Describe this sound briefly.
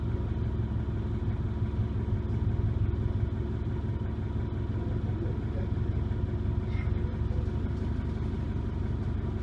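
Detroit Diesel Series 50 diesel engine of a New Flyer D40LF bus idling steadily, a constant low drone heard from inside the passenger cabin.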